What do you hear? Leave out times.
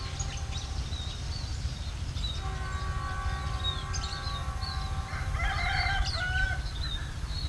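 Distant diesel locomotive horn sounding two long, steady chord blasts.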